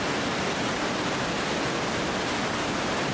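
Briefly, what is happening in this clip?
Trümmelbach Falls, a waterfall inside a cave, crashing through a narrow rock gorge: a loud, steady rush of falling water.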